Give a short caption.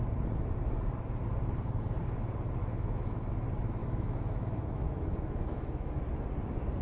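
Royal Enfield motorcycle engine running at a steady cruise on the move, with wind and road noise. The engine note rises and falls slightly now and then.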